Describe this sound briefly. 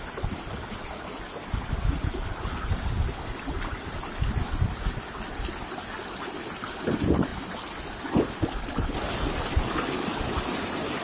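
Small, clear mountain stream rushing and splashing over rocks, with a little cascade between boulders.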